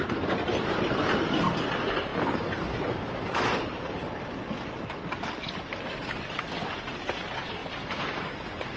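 Landslide debris, mud and trees, sliding down a hillside, making a continuous rushing, crackling noise. About three and a half seconds in there is one loud, sharp crack as the slide takes down utility poles.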